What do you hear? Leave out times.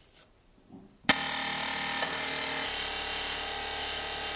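Electric scroll saw running and cutting a small piece of thin wood: a steady motor hum with the blade's rasp.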